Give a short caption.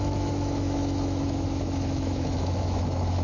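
BMW R1200GS boxer-twin engine running while riding along a dirt road, loud and steady.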